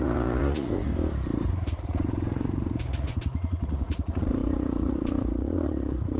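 Honda CRF150L single-cylinder four-stroke dirt bike engine revving hard and unevenly, dropping to a slow chugging for about a second midway before revving high again, while the rear tyre fights for grip on slick clay. Scattered sharp clicks sound throughout.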